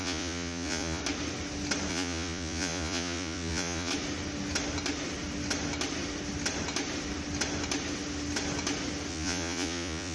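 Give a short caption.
Semi-automatic aluminium foil cup making press running: a regular series of quick stamping strokes over a steady hum, each stroke punching out a row of foil cups.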